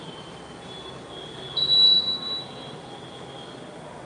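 Steady background noise with faint high wavering tones, and a brief louder high-pitched whistling tone about two seconds in.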